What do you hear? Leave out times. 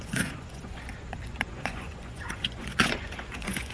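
Kitchen knife sawing through a kahawai's head behind the gills, giving a string of short crunches and clicks as the blade cuts flesh and bone.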